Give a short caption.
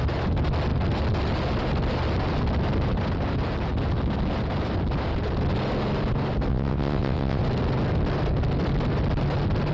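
Heavy wind buffeting on the microphone from a motorcycle riding at highway speed, with the motorcycle's engine running steadily underneath.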